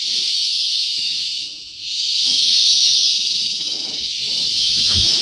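Chorus of forest insects: a steady high-pitched buzz that swells and fades every couple of seconds. Low rustling of footsteps and camera handling underneath in the second half, with a dull thump near the end.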